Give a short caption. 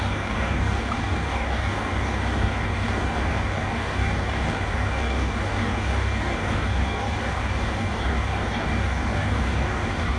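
A heavy construction-machinery engine idling steadily, a constant low rumble that does not change.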